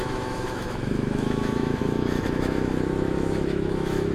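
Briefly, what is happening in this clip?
Honda Ruckus scooter's 49cc single-cylinder four-stroke engine running under way on a gravel dirt road, with gravel clatter under the tyres.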